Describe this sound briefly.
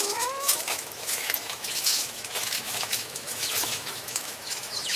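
A kitten's paws scratching and raking sand in a plastic litter tray: short rasping scrapes that come in irregular flurries.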